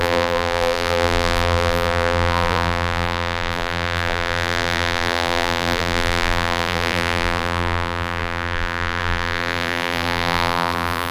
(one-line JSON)
{"title": "Ascolto il tuo cuore, città, I listen to your heart, city, Chapter LXIV - Shopping Saturday afternoon in the time of COVID19 Soundwalk", "date": "2020-05-02 17:19:00", "description": "\"Shopping on Saturday afternoon in the time of COVID19\" Soundwalk\nChapter LXIV of Ascolto il tuo cuore, città, I listen to your heart, city\nSaturday May 2nd 2020. Shopping in district of San Salvario, Turin, fifty three days after emergency disposition due to the epidemic of COVID19.\nStart at 5:19 p.m., end at h. 6:03 p.m. duration of recording 44’20”\nThe entire path is associated with a synchronized GPS track recorded in the (kml, gpx, kmz) files downloadable here:", "latitude": "45.06", "longitude": "7.68", "altitude": "245", "timezone": "Europe/Rome"}